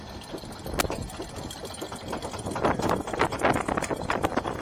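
Interpark Bullet Train roller coaster car being hauled up the chain lift hill with a steady mechanical clatter and one sharp clack about a second in, then the car rattling louder and more unevenly over the track as it crests and runs onto the top curve.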